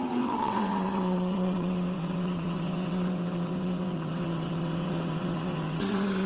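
Lamborghini Aventador's V12 engine catching with a quick rev flare, then settling into a high, steady idle that drops a step about five and a half seconds in.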